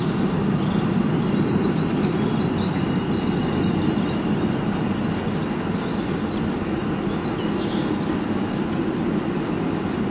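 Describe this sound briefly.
Distant diesel locomotive running.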